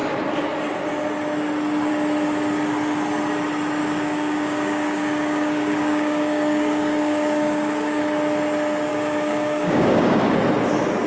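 Aircraft landing gear on a test rig extending under hydraulic power: a steady mechanical whir with a low held hum. It turns louder and rougher about nine and a half seconds in and breaks off near the end.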